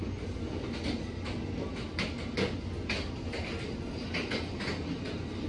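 Amtrak passenger coaches rolling past at speed: a steady rumble of wheels on rail, with irregular sharp clicks as the wheels cross the track.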